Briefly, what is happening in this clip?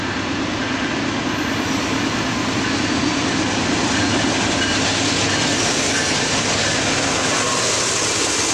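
Norfolk Southern diesel freight train approaching and passing.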